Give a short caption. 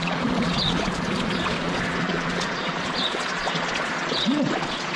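Water from a garden hose running onto ground acorn meal in a woven basket and trickling through it: a steady pouring and dripping, the meal being leached of its bitterness.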